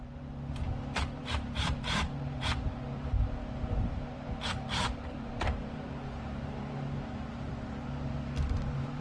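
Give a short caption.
Cordless impact driver run in short bursts, driving a screw into the pole saw's shaft clamp.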